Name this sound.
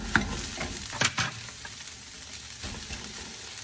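frying pan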